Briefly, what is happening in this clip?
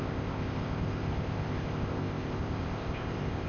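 Steady low rumble of vehicle noise.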